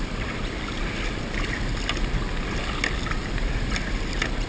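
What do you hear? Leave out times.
Double-bladed kayak paddle stroking through calm water, with soft splashes and drips as the blades dip and lift.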